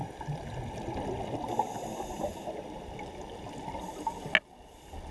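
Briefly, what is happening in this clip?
Muffled underwater noise picked up through a waterproof camera housing: water moving and gurgling against the camera during a scuba dive.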